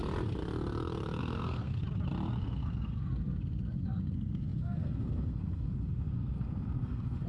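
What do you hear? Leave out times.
ATV engines running: a steady low idle throughout.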